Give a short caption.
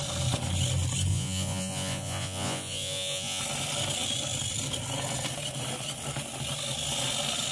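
The small DC gear motors of a Keyestudio KS4036F micro:bit robot car whirring steadily as the car drives in its light-tracking mode.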